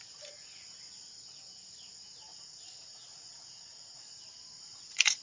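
Steady high-pitched chorus of insects in the background. A faint click just after the start, then two sharp clicks close together near the end, from the speargun being handled after its trigger guard is screwed on.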